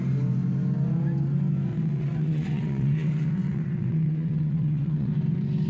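Several autocross cars racing past on a dirt track, their engines running hard. The engine pitch rises and falls as they rev.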